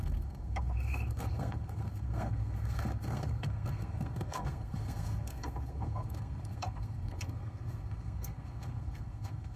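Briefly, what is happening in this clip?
Scattered small metallic clicks and taps of a combination wrench on the lock nuts of a Porsche 911's throttle pedal linkage arm, loosening them to lengthen the arm.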